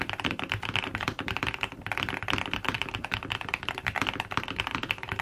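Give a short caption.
Fast, continuous typing on a 75% mechanical keyboard: a dense, unbroken stream of keystroke clacks with no pauses.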